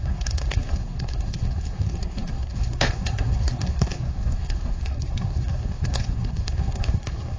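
Wood fire crackling: irregular sharp pops and snaps over a steady low rumble, with a louder snap about three seconds in.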